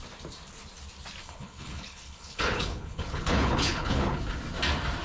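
Footsteps, then from about halfway a loud clatter and scraping as objects are shifted and handled inside a corrugated metal storage unit.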